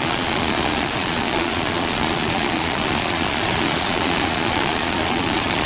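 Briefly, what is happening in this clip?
Mekong River falls and rapids, white water pouring over rock ledges: a steady, loud rushing of water.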